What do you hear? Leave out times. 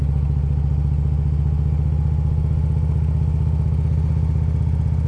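Harley-Davidson Road Glide's V-twin engine running steadily under way.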